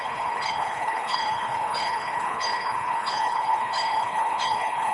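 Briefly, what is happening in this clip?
The onboard sound system of an MTH CSX SD40-2 model diesel locomotive plays a steady diesel engine drone.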